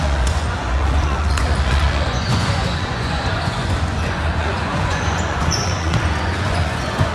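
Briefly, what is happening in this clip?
A volleyball being hit during an indoor game.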